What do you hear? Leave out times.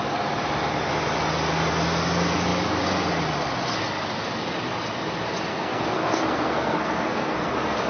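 Boeing 737-800's twin CFM56 turbofan engines at takeoff power during the takeoff roll.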